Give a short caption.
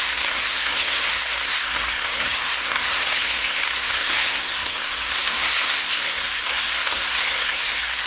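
Water spinach and garlic sizzling steadily in a hot nonstick pan while being stir-fried with wooden chopsticks, with a few light knocks.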